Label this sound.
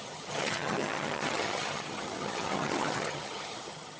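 ocean waves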